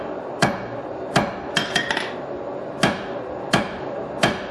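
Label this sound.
hammer on anvil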